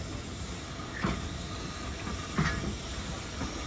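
Railway carriage rolling slowly along the track: a low rumble with a sharp wheel knock over the rail joints about every second, four times.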